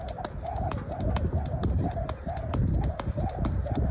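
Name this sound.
jump rope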